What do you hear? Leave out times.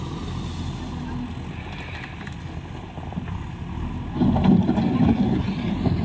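JCB 4DX backhoe loader's diesel engine running steadily as the machine drives in reverse over gravel.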